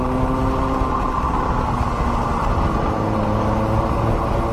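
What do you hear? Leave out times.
Racing kart engines at race pace, close to the microphone.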